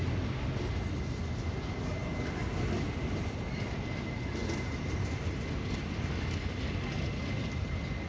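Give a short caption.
Freight train of covered hopper wagons rolling past close by: a steady, loud rumble and clatter of steel wheels on the rails.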